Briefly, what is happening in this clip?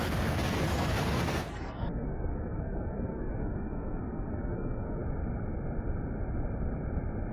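Floodwater rushing in a swollen, muddy, debris-laden river: a loud, steady rushing noise.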